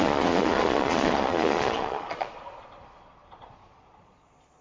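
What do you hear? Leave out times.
JR Shikoku 2000 series diesel express train approaching, passing close by with its wheels clacking over the rail joints, and fading away. After it has gone, insects keep up a steady high-pitched buzz.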